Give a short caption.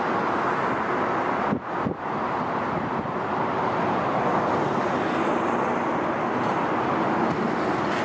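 Airbus A380 jet engines making a loud, steady rushing noise as the airliner lands and rolls out along the runway, with brief dips where the footage is cut.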